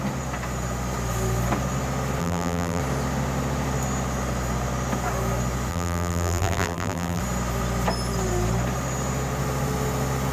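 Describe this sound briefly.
Diesel engine of a Case N Series backhoe loader running steadily under load as the backhoe arm digs into a dirt bank, heard from the operator's seat, with scattered short knocks and clanks from the arm and bucket.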